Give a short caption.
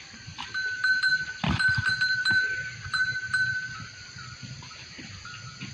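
Bells on goats clinking on and off as the goats move, with a few sharp knocks.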